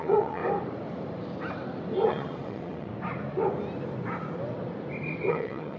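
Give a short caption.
A dog barking in short, irregular barks, a dozen or so, over steady background noise.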